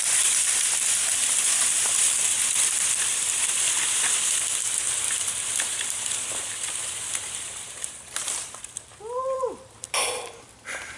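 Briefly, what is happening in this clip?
A burning pile of cut limbs.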